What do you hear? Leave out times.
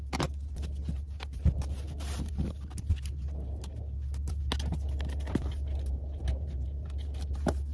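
Hand screwdriver driving screws into metal brackets on wooden canvas frames, with the panels knocked and shifted as they are put together.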